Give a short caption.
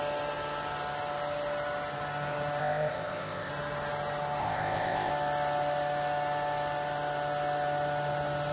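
CNC copy shaper's cutter spindle motors running at steady speed, a steady multi-tone whine over a low hum.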